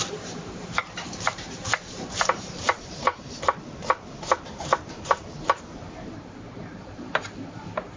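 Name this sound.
knife chopping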